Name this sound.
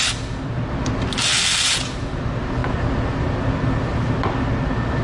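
power tool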